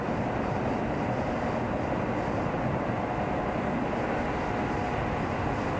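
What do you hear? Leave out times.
Kintetsu 2800 series electric train running steadily, heard in motor car Mo 2852: traction motor and wheel-on-rail running noise.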